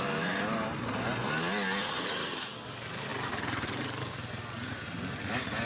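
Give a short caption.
KTM 125 single-cylinder two-stroke enduro motorcycle engine revving hard under acceleration. Its pitch climbs and drops back again and again as the rider works the throttle and shifts through the gears.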